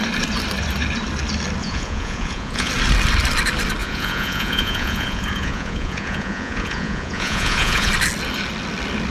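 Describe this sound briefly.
Steady rush of a flowing river with wind rumbling on the microphone and faint bird chirps.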